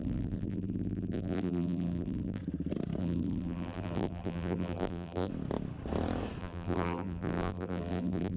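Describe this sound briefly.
Sport quad ATV engine running under hard riding, its pitch rising and falling as the throttle is worked, with tyres and gravel clattering.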